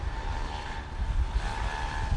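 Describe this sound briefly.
A car engine running steadily.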